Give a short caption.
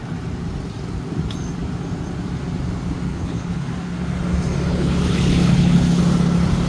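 Steady road and traffic rumble heard while riding along a street.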